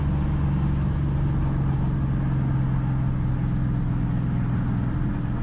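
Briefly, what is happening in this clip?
2012 Dodge Challenger R/T's 5.7-litre Hemi V8 heard from inside the cabin while driving.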